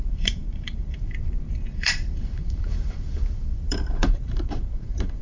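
Zippo Blu butane lighter being handled: a few small metal clicks and one sharp snap about one and a half seconds in, as its flint assembly is fitted back into the case.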